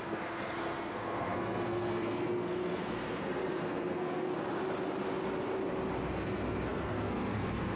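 Steady vehicle noise: a loud rumbling hiss with one held engine hum over it.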